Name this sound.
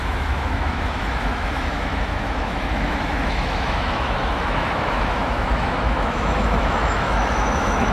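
vehicle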